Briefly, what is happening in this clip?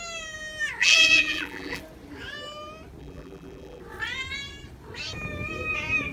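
Longhaired colorpoint cats giving a run of long, wavering yowls.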